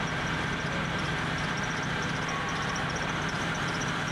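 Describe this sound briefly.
Steady, dense vehicle and engine noise.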